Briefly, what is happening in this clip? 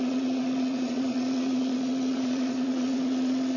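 Homemade forge running with forced air.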